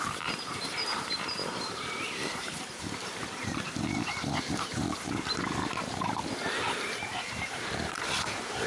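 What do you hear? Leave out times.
Staffordshire bull terrier puppies making small growls and grunts as they play-fight in long grass.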